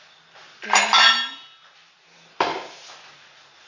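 Kitchen dishes and utensils clinking and knocking: a ringing clink about a second in, then a shorter knock past halfway.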